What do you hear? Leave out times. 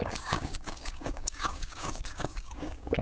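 Close-miked biting and chewing of a packed slab of freezer frost: a dense, unbroken run of crisp crunches.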